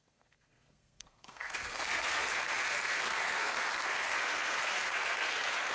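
Audience applauding, starting suddenly about one and a half seconds in, holding steady, then fading away near the end.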